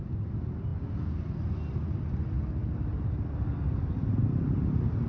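Motorcycle engines running, a steady low rumble that grows slightly louder toward the end.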